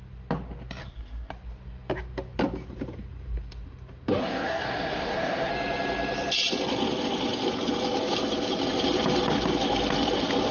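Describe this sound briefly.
Light taps and clicks as ground coffee is knocked from a dosing cup into an espresso brew chamber.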